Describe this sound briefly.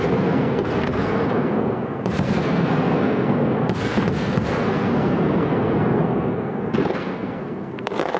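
Professional fireworks display: a continuous barrage of shells bursting with deep bangs.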